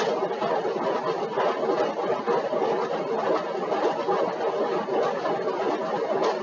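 Stationary exercise bike (cycle ergometer) running steadily under pedalling at a light warm-up load, a continuous fluttering mechanical whir.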